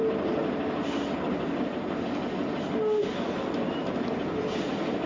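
Interior noise of a Jelcz PR110 CNG city bus under way: a steady rumble and rattle, with a few short squeaks, the loudest about two and a half seconds in.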